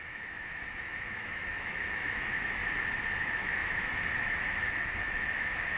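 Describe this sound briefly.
Extrusion lamination plant for woven fabric running: a steady machine drone with a constant high-pitched whine.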